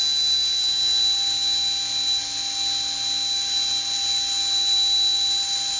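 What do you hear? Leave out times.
LEDF68-1A35 electric ducted fan running on a 4S 14.8 V battery.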